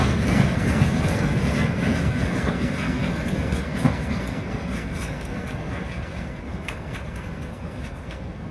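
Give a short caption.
Freight wagons' wheels clicking over the rail joints with a low rumble as the tail of the train passes and moves away, the sound fading steadily.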